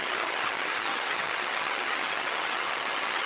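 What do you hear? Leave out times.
Steady rain falling, an even hiss with no let-up.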